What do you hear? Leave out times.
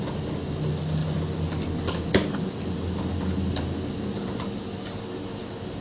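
Typing on a computer keyboard: quiet, irregular keystrokes.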